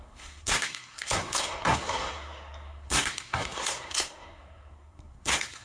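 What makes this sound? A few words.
rifle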